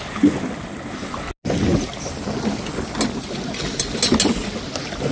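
Choppy water lapping and slapping against the hull of a small boat, with wind on the microphone. Sharp splashy slaps come mostly in the second half, and the sound drops out completely for an instant about one and a half seconds in.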